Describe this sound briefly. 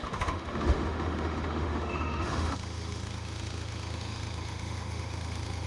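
A toy model tractor running with a steady low engine-like hum.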